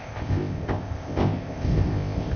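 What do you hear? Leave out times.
Excavator engine running steadily while it loads demolition debris into a dump trailer.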